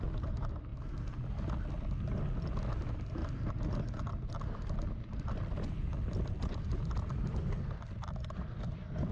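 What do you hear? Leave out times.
Mountain bike ridden along a dirt and gravel trail: a steady low rumble of tyres on the ground with a constant rapid clatter and rattle of the bike over bumps.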